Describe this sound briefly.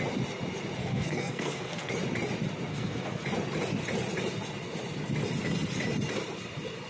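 Empty container flat wagons of a long freight train rolling past at speed, their wheels clattering over the rail joints.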